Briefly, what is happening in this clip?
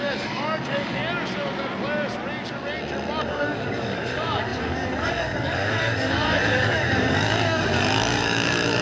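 Several racing UTV engines revving up and down as the pack races over dirt jumps.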